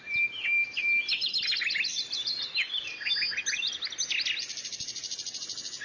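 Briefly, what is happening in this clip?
Small songbirds chirping and singing in fast high trills, several voices overlapping with only brief pauses.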